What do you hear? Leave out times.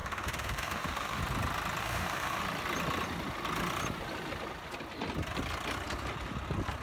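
Swaraj 744 FE tractor's three-cylinder diesel engine running steadily as the tractor drives slowly across the field.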